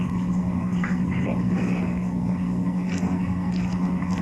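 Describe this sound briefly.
A cat licking a dog's head and fur: faint, soft, wet licking clicks, over a steady low hum.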